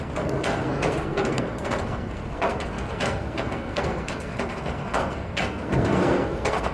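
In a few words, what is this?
pigeon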